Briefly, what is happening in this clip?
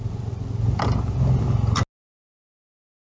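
Low, steady rumble of a car on the move, picked up by a dashcam microphone inside the cabin, growing a little louder.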